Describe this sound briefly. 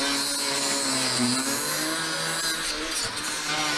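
Angle grinder cutting through a steel bolt rusted fast in its bushing, the motor's pitch wavering as the disc bites.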